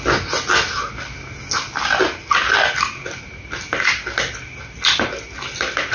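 Close-up eating sounds of a person chewing fried instant noodles: a string of short, irregular wet smacks and bites.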